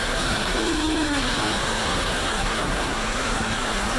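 Steady, even rush of glacial creek water flowing.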